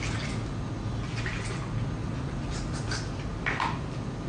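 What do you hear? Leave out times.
A person drinking bottled strawberry milk close to the microphone.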